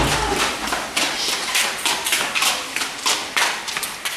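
Footsteps on a hard floor, about three steps a second, with a low thud right at the start.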